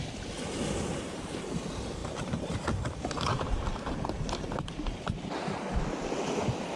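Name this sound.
ocean waves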